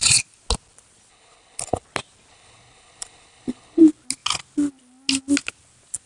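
Scattered sharp clicks and rustles of a spiral-bound notebook's paper pages being handled and turned close to the microphone, with near-silent gaps between them.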